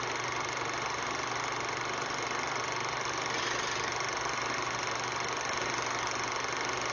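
Film projector running: a steady mechanical whir and rattle with a low hum underneath, opening with a short burst of clicks.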